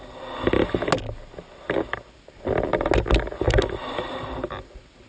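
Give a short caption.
Drift trike coasting down an asphalt road: irregular bursts of rushing, scraping noise as its hard plastic rear wheels roll and slide, mixed with wind on the microphone. Many sharp knocks and rattles run through it.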